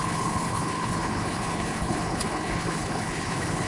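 Air compressor running with a steady hum and a thin high whine over it, supplying air as the autoclave bubble remover pressurises toward about 4 to 5 kg.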